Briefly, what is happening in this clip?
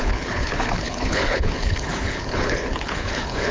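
Mountain bike ridden over rough trail: a continuous rattle of tyres, frame and chain, with irregular knocks from bumps and scattered clicks.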